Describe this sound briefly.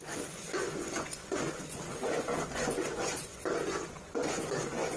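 Perforated metal spoon scraping and clinking against a metal pan, stirring and breaking up eggs that sizzle in hot oil.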